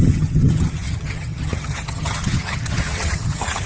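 Footsteps crunching through dry stubble, over a low rumble of wind buffeting the microphone that is strongest in the first second.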